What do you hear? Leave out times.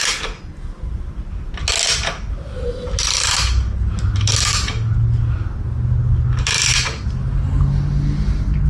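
Ratchet wrench worked in short strokes.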